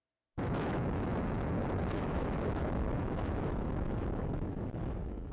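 An explosion: a sudden blast about half a second in, followed by a long rumble that fades near the end.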